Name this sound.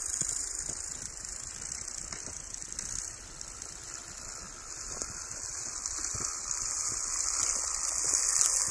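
hiss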